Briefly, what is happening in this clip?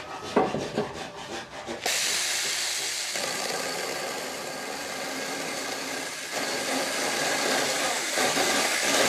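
A few knocks of handling.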